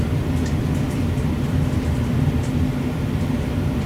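A steady low hum, with a few faint clicks.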